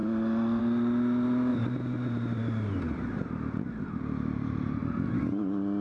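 Triumph Street Triple R's inline three-cylinder engine pulling under throttle, its pitch climbing gently. The revs fall away about two and a half seconds in as the throttle closes, then rise again near the end as it accelerates.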